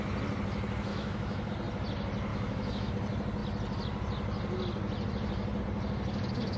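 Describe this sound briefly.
Small 1/16-scale four-wheel-drive brushless RC drift car running on artificial turf, heard faintly over outdoor background noise and a steady low hum.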